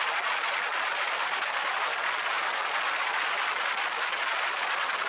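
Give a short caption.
Steady, even rush of wind and airflow over the microphone of a camera on a small float aircraft in flight.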